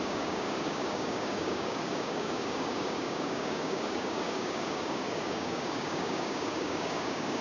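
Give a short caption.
Mountain stream rushing over boulders and small cascades: a steady, unbroken rush of water.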